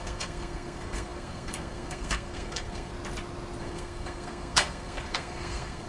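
Irregular clicks and rattles of a front door's lock and handle being worked, with the loudest, sharpest click about four and a half seconds in.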